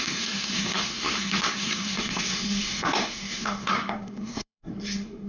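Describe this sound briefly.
Light clicks and taps of birch-bark canisters and their wooden lids being picked up, opened and set down on a glass tabletop, over a faint steady hum.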